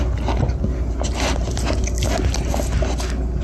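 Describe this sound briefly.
A dog crunching and chewing a small treat.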